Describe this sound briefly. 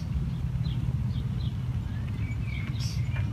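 Outdoor ambience: a steady low rumble with small birds giving short, repeated chirps.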